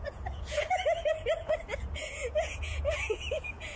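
Women giggling and laughing in a run of short, high, rising-and-falling calls.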